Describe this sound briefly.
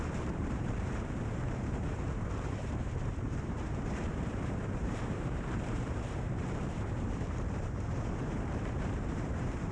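Wind noise buffeting the microphone over a motorcycle engine running steadily at cruising speed: a loud, even rush that does not let up.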